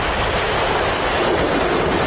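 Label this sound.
sailboat waves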